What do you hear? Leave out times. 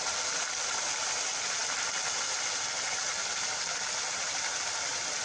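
Thick garlic chutney frying in oil in a non-stick kadhai: a steady sizzle and bubbling.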